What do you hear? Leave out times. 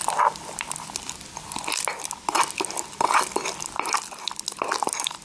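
Metal spoon stirring thick mug-cake batter in a ceramic mug: irregular wet scraping with clinks of the spoon against the mug's sides.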